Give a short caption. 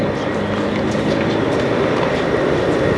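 A steady low rumble of outdoor background noise.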